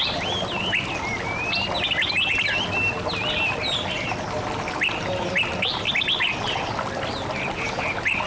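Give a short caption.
Songbirds chirping and trilling continuously, many quick overlapping chirps, over a faint babbling of running water: a nature-sound soundtrack.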